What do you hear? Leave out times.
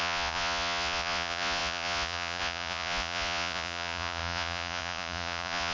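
Twin 12V electric air compressors running steadily, inflating the tent's air beams, with a constant hum.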